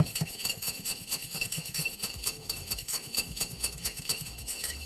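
Wire whisk beating a thick miso glaze in a glass bowl: a fast, even run of light ticks as the wires strike the bowl, several strokes a second.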